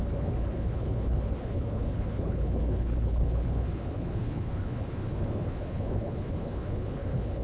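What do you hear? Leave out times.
Jabiru LSA-55 light aircraft engine and propeller running steadily, heard from inside the cockpit on approach. A low rumble swells and fades in gusts, from the severe buffeting of turbulence and crosswind.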